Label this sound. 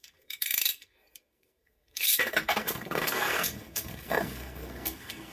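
spinning top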